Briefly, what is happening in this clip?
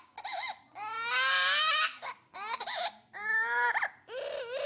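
Amazon parrot mimicking a crying baby: several long rising wails broken by short sobs.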